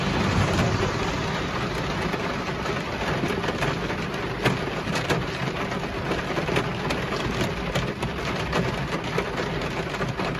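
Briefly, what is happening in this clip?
Heavy rain falling on a car's side window, heard from inside the car.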